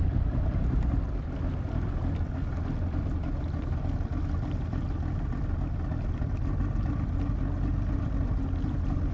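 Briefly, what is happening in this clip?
A boat motor running steadily under way, a loud low rumble.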